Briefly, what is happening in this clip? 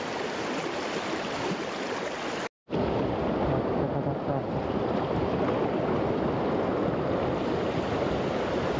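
River rapids rushing steadily over rocks.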